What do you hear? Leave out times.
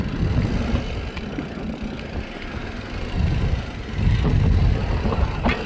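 Mountain bike rolling fast down a dirt singletrack: knobby tyres rumbling over dirt and roots, with a few sharp clacks and rattles from the bike as it hits bumps.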